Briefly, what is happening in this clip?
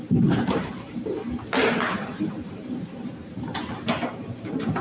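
Scattered handling knocks.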